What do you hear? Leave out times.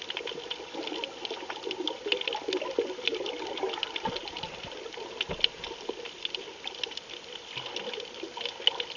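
Underwater sound picked up through a camera's waterproof housing: a steady crackle of small clicks over faint water noise.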